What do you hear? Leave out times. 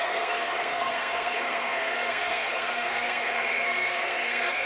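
Saw with a 14-inch Diablo carbide-tipped metal-cutting blade, spun at about 3800 rpm, well above its 1800 rpm rating, cutting through metal stock. It makes a loud, steady, harsh grinding with a ringing undertone.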